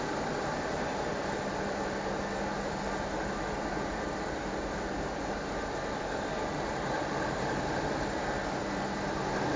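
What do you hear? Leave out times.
Ship's marine diesel main engine and its gearbox and shafting running in the engine room: a loud, steady mechanical din with a low hum.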